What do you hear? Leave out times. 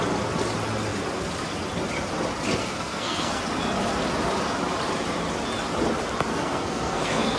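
Small artificial waterfall: water trickling down a rock face and splashing steadily into a pool, with many small drips and splashes throughout.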